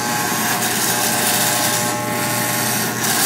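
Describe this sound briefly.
Corded electric hair clippers buzzing steadily as they cut through a man's hair.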